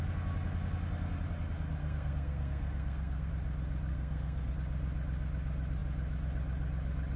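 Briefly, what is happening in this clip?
1982 GMC C6500 grain truck's engine running steadily.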